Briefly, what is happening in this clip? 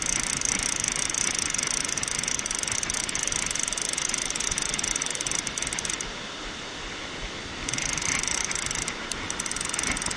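Fishing reel being wound steadily with a blacktail on the line, its gears whirring and clicking, with two brief pauses in the winding.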